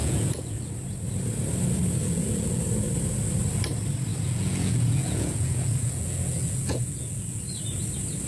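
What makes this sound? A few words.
socket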